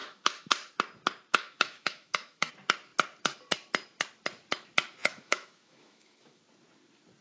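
Metal spoon whacking the rind of an upside-down, scored pomegranate to knock the seeds out, a quick, even run of sharp knocks about three or four a second. The knocks stop about two-thirds of the way through.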